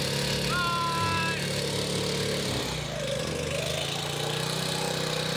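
Motorboat engine running steadily under way.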